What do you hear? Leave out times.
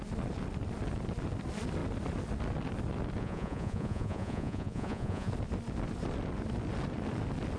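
A camera drone's motors and propellers buzz close to the microphone.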